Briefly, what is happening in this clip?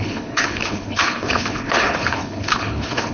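Hands kneading and squishing spice-paste-coated raw beef chops in a stainless steel tray, with about half a dozen sharp clicks and taps as the meat and fingers knock against the metal.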